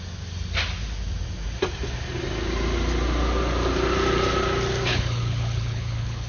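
Motor scooter riding past close by, its engine sound rising to a peak about three and a half seconds in and then fading. Two sharp clicks come before it, about a half and one and a half seconds in.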